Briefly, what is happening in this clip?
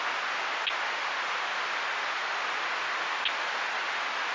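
Steady hiss of camcorder recording noise on a blacked-out stretch of tape.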